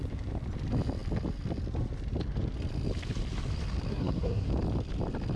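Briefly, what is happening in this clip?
Wind buffeting the microphone over the rumble and rattle of an Orbea Oiz full-suspension mountain bike descending loose, rocky singletrack, with many small knocks from tyres and frame over stones.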